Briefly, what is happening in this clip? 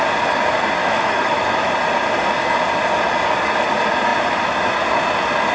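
Butane torch flame hissing steadily.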